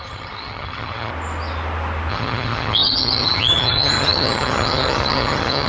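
Male narcissus flycatcher singing: a short phrase of clear whistled notes, some rising, about two and a half seconds in, among fainter high notes. A steady low hum runs underneath.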